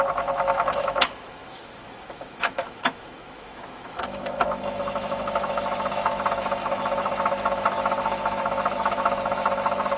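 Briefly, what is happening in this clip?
Electric spinning machine (BEP-3) running, its motor and flyer making a steady whirring hum. It is switched off and on with clicks.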